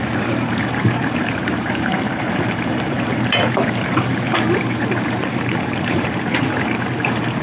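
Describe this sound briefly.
Coconut-milk sauce with eel pieces simmering gently in a wok over very low heat, a soft steady bubbling as the sauce reduces and thickens.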